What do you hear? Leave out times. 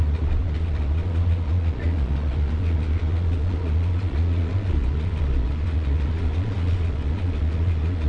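EU07 electric locomotive running along the track, a steady low rumble heard from inside the cab.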